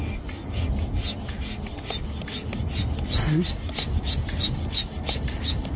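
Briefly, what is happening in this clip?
Stand-up hand air pump being worked up and down to inflate an inflatable boat tube, in a quick, even rhythm of strokes. The tube is still building pressure toward 15 PSI.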